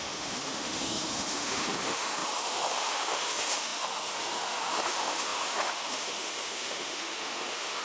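Wind rushing over the camera microphone, mixed with inline skate wheels rolling on asphalt, as the skater speeds up to about 36 km/h. The noise is a steady, even rush.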